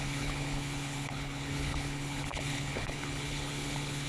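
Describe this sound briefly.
Boat's outboard motor running at a steady trolling pace, a constant hum, with water washing along the hull.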